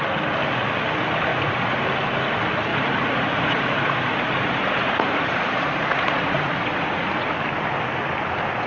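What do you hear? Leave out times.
Steady rain falling, blended with the rush of Parleys Creek, an even hiss.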